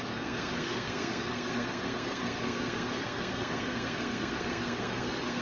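Steady background hum and hiss of a fan-like machine running in a small room, with no distinct sounds standing out.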